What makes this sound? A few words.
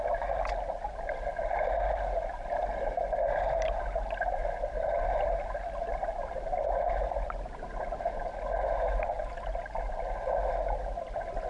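underwater noise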